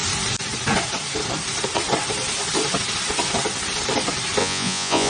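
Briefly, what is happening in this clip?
Shredded cabbage and mixed vegetables sizzling in butter in a non-stick pan while being stirred with a wooden spatula.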